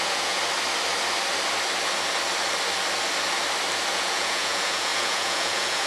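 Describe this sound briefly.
Steady rushing water noise with a low hum underneath, from a reef aquarium's pumps and water circulation.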